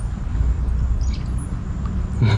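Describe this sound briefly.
Creek water sloshing around a hand holding a fish under the surface for release.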